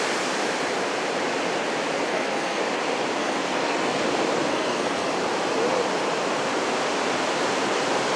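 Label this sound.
ocean waves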